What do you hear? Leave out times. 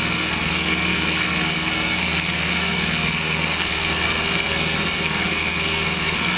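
Cessna 172's piston engine at takeoff power, steady through the takeoff roll and into the climb, mixed with wind noise from the wing-mounted camera.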